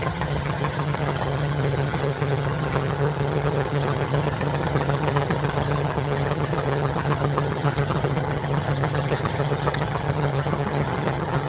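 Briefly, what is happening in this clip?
Heavy diesel engines of a logging truck and a Cat bulldozer running steadily under load as the dozer pushes the truck.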